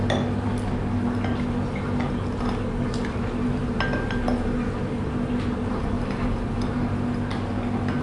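Muddler pounding lime, strawberries and cane sugar in the bottom of a tall glass: irregular wet knocks and glassy clinks, over a steady low hum.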